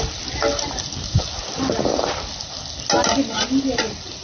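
Curry masala sizzling in oil in a steel kadai, stirred with a steel ladle that clinks and scrapes against the pan, with two sharp clinks close together about three seconds in.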